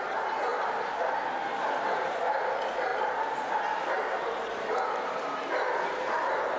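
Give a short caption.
Dogs barking again and again over steady crowd chatter in a large hall.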